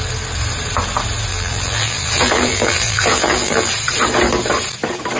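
Shallots and spice paste sizzling in hot coconut oil in an earthen clay pot, with a steady hiss. From about two and a half seconds in, a spoon scrapes repeatedly against the pot as the masala powders are stirred in.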